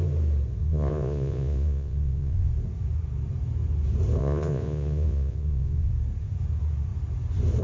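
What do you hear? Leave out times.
A 5.7 L Hemi V8's exhaust, fitted with a mid-muffler delete but still on its stock resonators, running just after a cold start.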